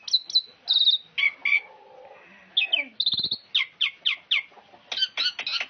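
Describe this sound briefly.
Black-winged myna (jalak putih) calling loudly in a quick series of short whistled chirps.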